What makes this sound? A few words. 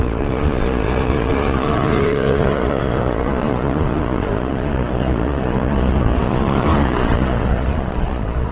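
motor scooter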